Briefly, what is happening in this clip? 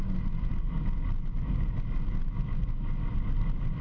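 Polaris RZR side-by-side's engine running steadily while driving, with the rumble of tyres on a gravel road.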